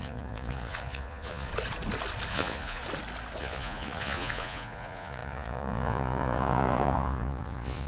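Water sloshing and splashing against the side of a small boat, with scattered light knocks, swelling louder about five and a half seconds in.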